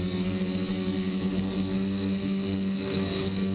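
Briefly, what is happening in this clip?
RC quadcopter's electric motors and propellers buzzing steadily, heard close up from the GoPro mounted on the craft.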